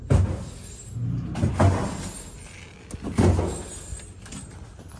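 Three dull thumps about a second and a half apart, over low rumbling and handling noise.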